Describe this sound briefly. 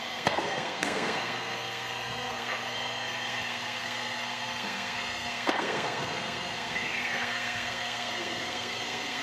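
A steady motor hum.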